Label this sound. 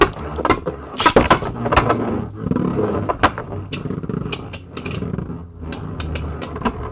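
spinning tops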